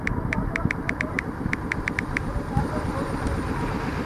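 Diesel-electric CC 201 locomotive running steadily as it approaches with its train. A quick run of about a dozen short high pips sounds over the first couple of seconds.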